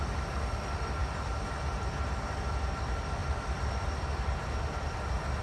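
Norfolk Southern diesel-electric locomotive idling while standing, a steady low rumble with no change in engine speed.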